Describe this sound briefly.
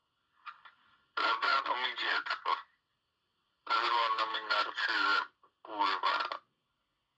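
Recorded speech from a conversation played back through a computer's speakers.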